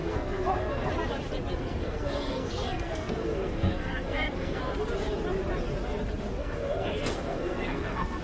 marché de nuit lors de la commémoration de lentrée dans le patrimoine de lUNESCO